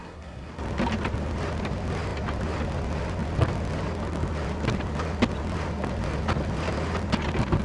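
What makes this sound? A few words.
mini excavator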